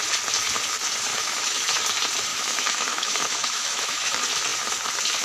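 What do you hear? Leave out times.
Steady rain falling on a concrete rooftop and plant leaves: a dense, even hiss of many small drop ticks.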